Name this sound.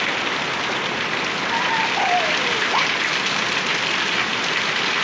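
rain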